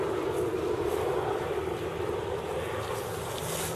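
Steady wind noise on the microphone, an even rushing hiss without a break.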